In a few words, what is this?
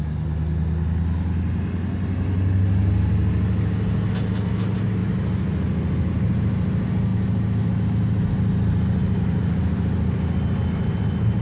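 boat engine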